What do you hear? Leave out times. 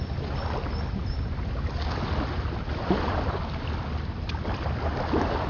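Wind rumbling on the microphone.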